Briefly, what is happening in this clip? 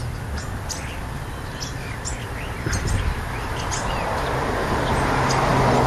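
House sparrows and European starlings chirping and calling in short, scattered notes.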